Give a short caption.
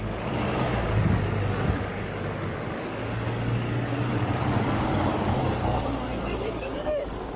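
Mercedes-Benz Sprinter van driving slowly over grass.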